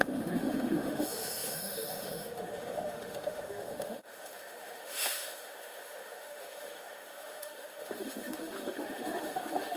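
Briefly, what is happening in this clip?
Scuba diver breathing through a regulator underwater: a short hiss of each inhale.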